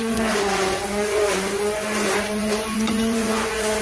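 A neighbour's powered grass cutter running with a steady motor hum, its pitch wavering a little in the first two seconds and then holding steady. A single sharp click about three seconds in.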